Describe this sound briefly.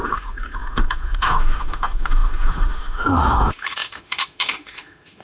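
Water gurgling and sloshing picked up by an action camera underwater and at the waterline beside a boat hull, with irregular knocks and handling bumps.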